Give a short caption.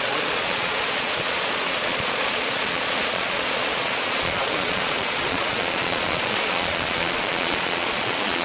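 Mountain river rushing over boulders in small cascades: a steady rush of white water.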